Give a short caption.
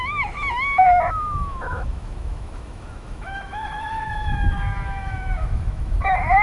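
Rooster crowing repeatedly.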